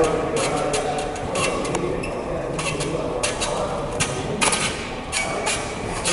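Horizontal bar clicking and ticking irregularly, a few sharp clicks a second, as a gymnast moves and swings on it.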